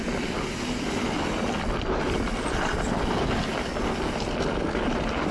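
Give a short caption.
Mountain bike descending a dirt singletrack: a steady rush of tyres on dirt and wind on the microphone, broken by frequent knocks and rattles as the bike hits bumps.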